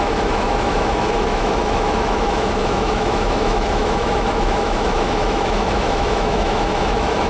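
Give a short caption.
Steady cockpit noise of an Airbus A300-600 in flight: a constant rush of air with a steady hum from the engines and air conditioning.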